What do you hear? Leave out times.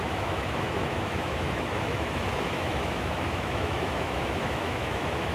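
A steady rushing noise at an even level.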